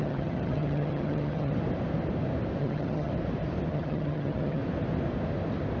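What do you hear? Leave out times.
Distant freight train crossing a high steel railroad trestle: a steady, unbroken rumble of the cars rolling over the bridge.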